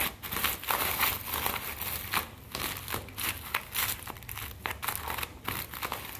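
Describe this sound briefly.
Aluminium foil crinkling faintly and irregularly as hands press and smooth the foil wrapped around a cone form.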